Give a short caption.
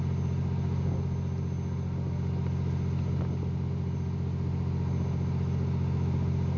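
Fishing boat's engine running steadily: a deep, even hum that dips slightly in level a few times.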